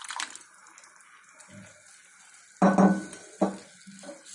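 Water poured into a pan of poppy-seed paste tails off. Then a wooden spatula scrapes and stirs through the thin paste in a non-stick frying pan, with one loud stroke about three seconds in and a few lighter strokes after it.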